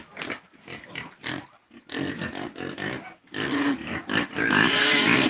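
A group of piglets grunting, with short separate grunts at first, then louder continuous squealing from about three and a half seconds in.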